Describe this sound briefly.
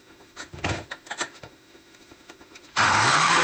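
A few clicks and knocks.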